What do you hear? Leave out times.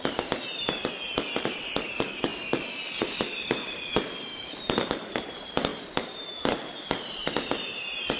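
Fireworks.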